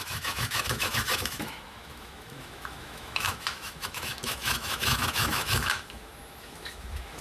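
Garlic cloves being grated on a hand grater: quick back-and-forth rasping strokes in two bursts of about two seconds each, with a pause between.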